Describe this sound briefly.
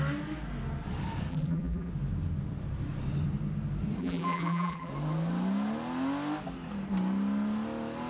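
A BMW E36 M3's S52 inline-six, heard from inside the cabin, revving up and falling back again and again as the car is drifted, with tyres squealing and skidding.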